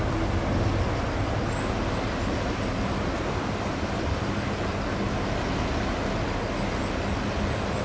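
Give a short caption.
Steady low rumble of distant engines over a constant outdoor noise, with faint humming tones that come and go.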